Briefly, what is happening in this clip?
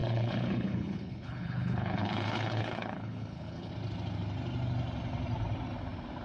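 Scania V8 truck with an open (straight) exhaust pipe running loud as it approaches.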